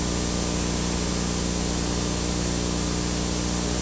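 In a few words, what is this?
tape hiss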